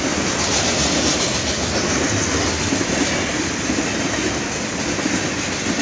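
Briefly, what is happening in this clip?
BNSF freight train's locomotive horn sounding for a grade crossing: a long blast, a short one and a loud long one.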